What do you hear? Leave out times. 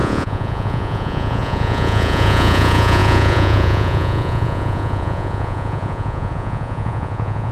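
Road traffic going past.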